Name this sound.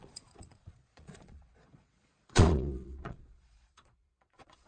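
van door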